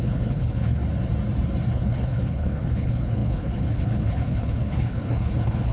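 Steady low background rumble with a few very faint small ticks.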